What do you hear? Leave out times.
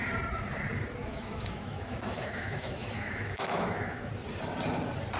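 A small metal USB drive casing being scrubbed with a wire-bristle brush and handled on a concrete floor: scattered scratching with sharp clicks and taps.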